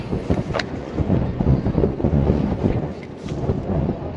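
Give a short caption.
Wind buffeting the microphone in irregular gusts, strongest through the first two thirds.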